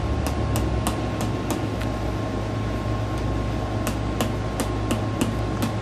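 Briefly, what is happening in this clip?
Reflex hammer tapping a metal chiropractic adjusting instrument held on the sacrum.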